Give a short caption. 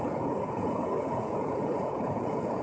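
Gas blowtorch burning at full flame, a steady rushing noise as it fires into the opening of a small brick furnace.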